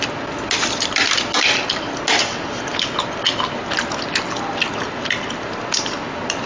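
Close-miked eating sounds of a person chewing pork-bone stew (gamjatang), with scattered sharp clicks and smacks, the strongest in the first two and a half seconds.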